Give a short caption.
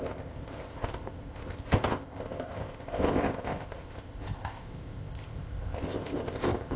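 Irregular scraping and knocking of rear diffuser panels and hardware being handled and fitted to the underside of a car.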